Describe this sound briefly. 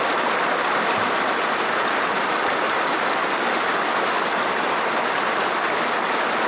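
Small stream rushing steadily over little cascades.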